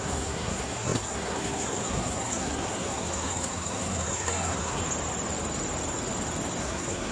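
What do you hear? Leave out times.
Steady city background noise heard while riding a bicycle along a park path: a low traffic rumble under an even hiss.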